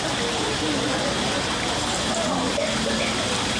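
A steady, even rushing noise of the room's ambience, with faint voices of other people in the background.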